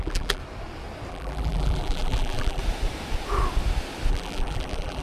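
Wind gusting on the microphone, with a rushing hiss that grows louder about one and a half seconds in, and a few sharp clicks near the start.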